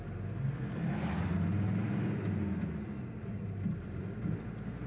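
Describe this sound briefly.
Engine and road noise of a moving road vehicle heard from inside the cabin: a steady low rumble that swells and eases.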